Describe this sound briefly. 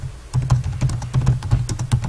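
Typing on a computer keyboard: a few scattered keystrokes.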